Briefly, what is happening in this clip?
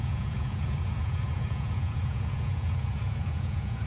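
Truck engine idling steadily under an open hood, a loud, even low rumble.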